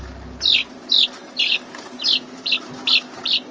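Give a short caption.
Young domestic chickens (growing chicks) peeping in a coop.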